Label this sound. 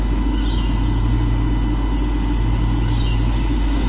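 hum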